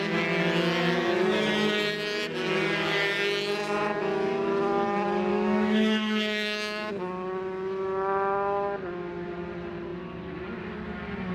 Stapleton Ln, Leicester, UK - British Superbikes 2004 ... 125 Qualifying ...
British Superbikes 2004 ... 125 qualifying ... Edwina's ... one point stereo mic to minidisk ...
17 July 2004, 09:30